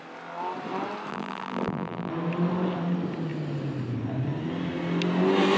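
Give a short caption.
Renault Clio Sport rally car's four-cylinder engine revving hard.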